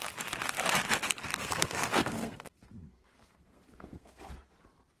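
Clear plastic wrapper of a package of Peeps marshmallow candies crinkling as it is handled, for about two and a half seconds, then cutting off abruptly. Faint, quiet sounds follow.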